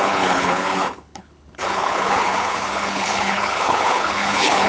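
Braun hand-held stick blender running in a beaker of milk and banana, blending a milkshake: a steady motor hum that cuts out about a second in and starts up again under a second later, then runs on steadily.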